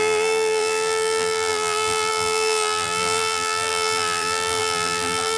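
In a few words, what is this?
leaf blower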